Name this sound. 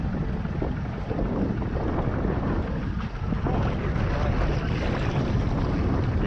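wind noise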